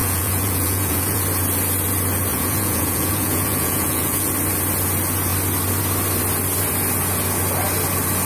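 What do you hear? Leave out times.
A machine running steadily: a constant low hum with an even hiss over it, unchanging throughout.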